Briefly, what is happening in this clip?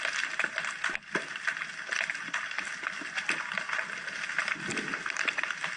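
Underwater ambience: a dense, irregular crackle of small clicks and pops over a faint hiss.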